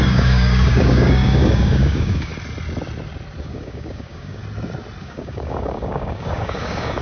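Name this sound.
motorcycle engine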